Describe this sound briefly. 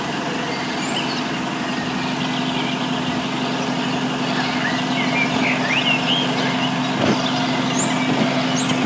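Small birds chirping and twittering in repeated bursts, over a steady low engine hum from a distant idling bus.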